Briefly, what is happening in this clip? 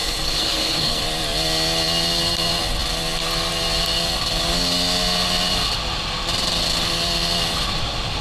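Yamaha DT 125 two-stroke single-cylinder dirt bike engine revving up and down as it is ridden along a trail, the pitch climbing and falling with the throttle.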